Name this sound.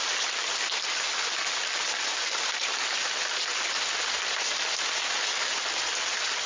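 rain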